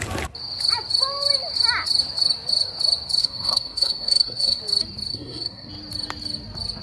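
Crickets chirping: a steady high trill that pulses about three times a second.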